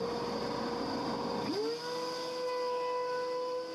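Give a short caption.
A few knocks and clicks of handling at the machine.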